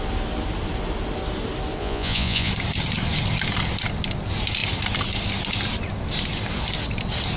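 Aerosol spray paint can hissing as orange paint is sprayed onto a straw doormat, in several bursts with brief breaks where the nozzle is let go.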